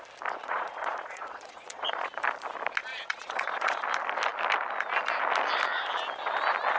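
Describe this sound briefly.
Voices of players and spectators calling out across an outdoor youth soccer field.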